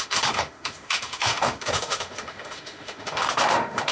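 Hard plastic clicking and rattling as a Buzz Lightyear toy's casing and spring-loaded wings are handled and pried at, with a denser run of clicks about three seconds in.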